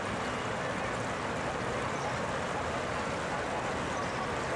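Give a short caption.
Steady rushing of the Guadiana river in flood, its swollen brown current running fast past the submerged riverbank.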